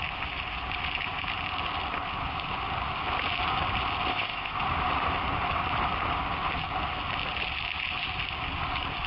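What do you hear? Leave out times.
Mountain bike riding over a dirt and gravel track.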